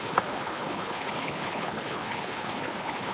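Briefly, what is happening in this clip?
Homemade bamboo shishi-odoshi: water trickles steadily into the bamboo tube and onto the stones.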